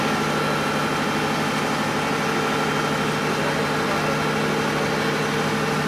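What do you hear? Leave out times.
A ferry boat's engine running at a steady speed: a loud, even drone.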